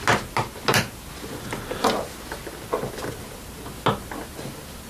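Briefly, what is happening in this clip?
Scattered sharp clicks and taps of a metal snap-on watch case back being pressed and worked by hand against a Timex quartz watch case.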